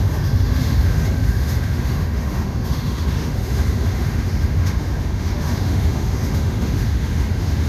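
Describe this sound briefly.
Freight cars of a slow-moving train rolling past: a steady low rumble of steel wheels on the rails, with a faint steady high tone above it.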